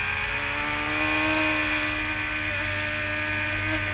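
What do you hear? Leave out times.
Racing motorcycle's engine at speed on a track, heard from a camera mounted on the bike, its pitch sinking and rising with the revs through the corners.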